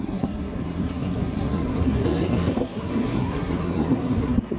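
Passenger coaches of a Flixtrain rolling past close by, the wheels running on the rails in a steady rumble with occasional clicks.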